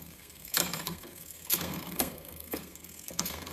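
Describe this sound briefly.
A bicycle drivetrain is turned by hand: the chain runs over the cassette and through the Shimano Deore rear derailleur.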